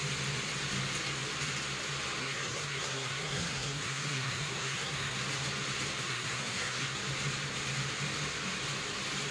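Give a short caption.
Several battery-powered Plarail toy trains running together on stacked plastic spiral track, a steady mechanical running noise with no breaks.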